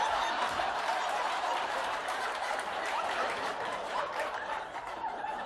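Studio audience laughing and applauding in one long, loud reaction that eases off slightly near the end.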